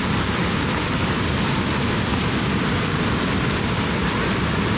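Wind blowing across the microphone: a steady rushing hiss with a low, unsteady buffeting beneath it.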